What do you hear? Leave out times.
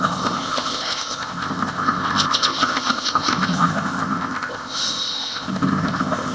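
Scuba regulator breathing heard through an underwater camera housing.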